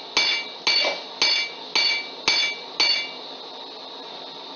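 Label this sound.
hammer on anvil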